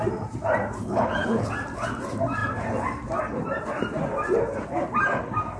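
A dog whining and yipping in a string of short pitched cries, several a second.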